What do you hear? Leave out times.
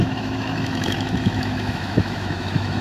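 Diesel engines of Belarus tractors running at work.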